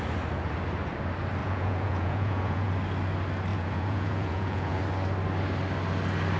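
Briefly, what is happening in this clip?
Beechcraft UC-12F Huron twin-turboprop passing close by on final approach.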